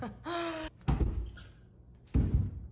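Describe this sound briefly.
A small dog's excited greeting: thumps and knocks of bodies and paws on the floor, panting, and a few short, high, falling vocal calls.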